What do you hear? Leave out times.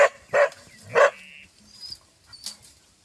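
Hunting dog barking at an animal hidden in the thicket.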